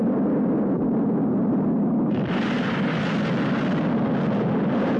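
Steady low roar of a rocket launch on an old film soundtrack, with a hissing rush joining about two seconds in.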